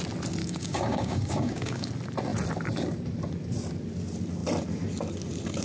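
Footsteps crunching and scuffing on loose stones and gravel, in scattered short crunches, the loudest about half a second in, over a faint steady low hum.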